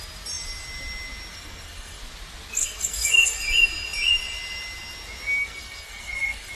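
Chime tones ringing: single notes struck one after another and left to ring, with a brighter cluster of notes about halfway through, over a low steady rumble.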